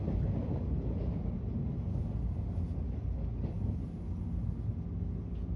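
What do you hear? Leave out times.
JR 113-series electric train heard from inside the carriage, running and slowing toward a station stop.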